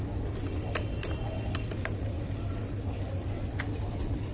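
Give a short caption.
Scattered light metallic clicks and taps.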